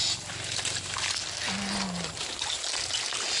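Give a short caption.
Water hyacinth rustling and crackling, with small splashes and sloshes of shallow water, as the plants are pulled apart by hand.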